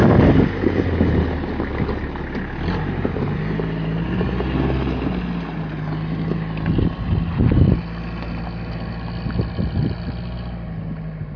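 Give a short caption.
Toyota Hilux Mk3 pickup's engine running at low revs as it crawls along an off-road track, its note shifting slightly.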